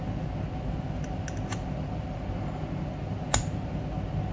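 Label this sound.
repair tool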